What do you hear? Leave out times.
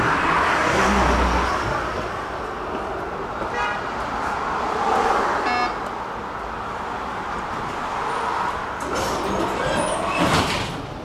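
Tram in motion, heard inside the passenger cabin: a steady rumble of wheels on rails and running gear.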